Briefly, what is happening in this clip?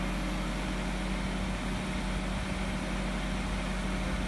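Truck-mounted crane's diesel engine running steadily as it holds the load, a constant low hum.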